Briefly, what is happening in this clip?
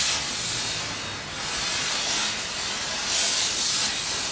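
Freehand drawing on a sheet-metal panel.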